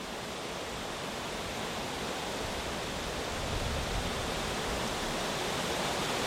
Soundscapes > Nature
A recording of wind passing through some trees at Macclesfield Forest.
forest, field-recording, nature, wind, trees